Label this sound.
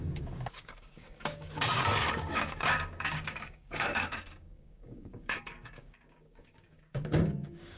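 microwave oven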